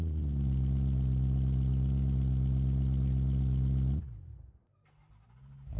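BMW E90 M3's 4.0-litre V8, breathing through a Challenge stainless-steel exhaust with the OEM exhaust mod, drops back from a rev and settles to a steady idle. The sound cuts off about four seconds in, and a short engine blip from a second M3 comes in near the end.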